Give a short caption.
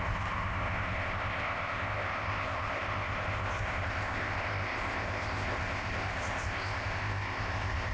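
Komatsu D60P crawler bulldozer's diesel engine running steadily under work, a continuous low rumble with the machine's tracks and drivetrain.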